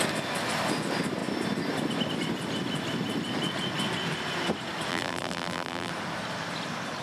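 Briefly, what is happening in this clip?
Short ballast train, a General Motors GT22CW diesel locomotive hauling three hopper wagons, rolling past with wheels clicking over the rail joints.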